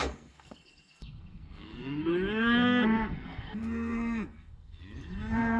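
Dexter cattle mooing: three long calls in quick succession, the first rising into a held note and the next two held at a steady pitch. The herd is calling because, in the farmer's reading, it knows a move to fresh grass is coming.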